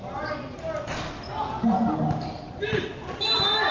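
A basketball bouncing on a concrete court, a few single knocks in the second half, amid players and spectators shouting, with a loud burst of shouting near the end.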